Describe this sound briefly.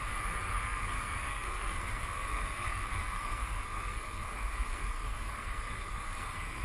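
Steady rush of wind on the microphone and road rumble from a bicycle riding along a city street.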